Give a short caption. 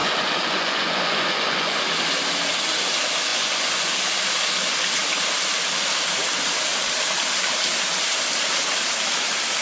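A thin, low-flow waterfall splashing steadily into a pool below, an even rush of water.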